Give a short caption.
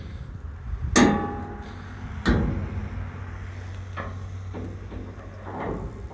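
Metal clanks and knocks as a rotating steel-mesh feeder in a kennel's grating is swung round on its pivot.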